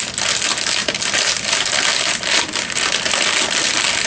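Clear plastic bags crinkling and rustling continuously as hands open and handle them, with many small crackles.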